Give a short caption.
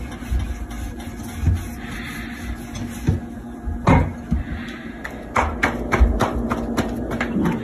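Wooden rolling pin rolling out paratha dough on a granite counter: soft rubbing strokes and a string of sharp knocks and clacks as the pin and dough are handled on the stone.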